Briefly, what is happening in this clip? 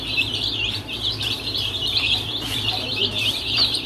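A group of baby chicks peeping continuously, many short high chirps overlapping, over a steady low hum.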